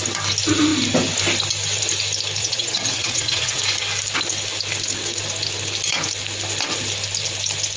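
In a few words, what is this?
frying eggs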